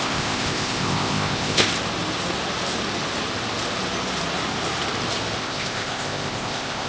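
Sauce-glazed chicken skewers sizzling steadily on a foil-lined hot grill plate, with a short click about one and a half seconds in.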